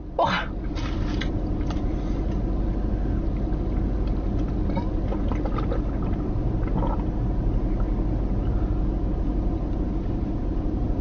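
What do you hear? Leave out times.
Steady low hum of a car idling, heard from inside the cabin.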